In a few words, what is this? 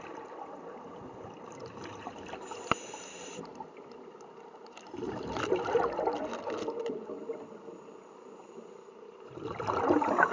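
scuba bubbles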